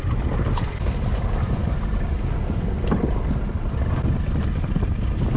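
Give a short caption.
Wind buffeting the microphone over the rush of sea water along the hull of a small moving boat, with a few faint knocks.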